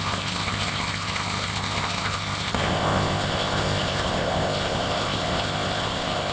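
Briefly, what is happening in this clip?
Antique farm tractor engines running steadily under load while pulling plows, the engine note changing abruptly several times as one tractor gives way to another.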